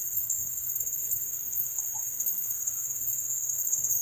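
A steady, high-pitched insect chorus that drones on without a break.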